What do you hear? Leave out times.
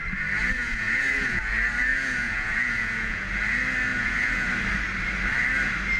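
Snowmobile engine running at speed while riding over packed, tracked snow.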